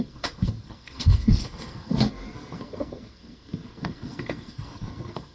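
Leather boots being handled and turned over by hand: scattered light taps and clicks, with a soft thump about a second in.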